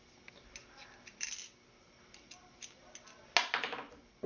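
Steel hardware clinking and rattling against perforated square steel tubing as bolts, washers and nuts are fitted by hand: scattered light clicks, a short rattle about one and a half seconds in and a louder clatter near the end, followed by a duller knock.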